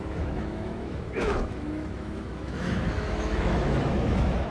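Semi truck and car at speed in a film chase soundtrack: engines running under heavy road noise, with a brief sound that falls sharply in pitch about one and a half seconds in.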